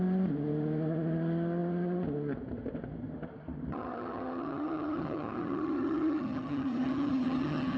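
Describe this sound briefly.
Rally cars passing at full racing speed, one after another, with hard cuts between them. Engines rev high and rise in pitch under acceleration, step down at each upshift, and drop as a car lifts and brakes for a bend.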